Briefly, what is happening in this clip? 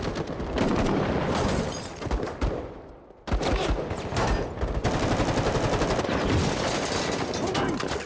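Rifles firing in a film gunfight: rapid automatic bursts from several guns, overlapping almost without a break, with a few short lulls.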